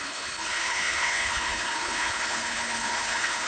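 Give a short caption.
Small high-speed rotary tool spinning a miniature wire brush against rusty steel: a steady high motor whine over a scratchy hiss as the bristles scrub rust off threaded rod and flat bracket.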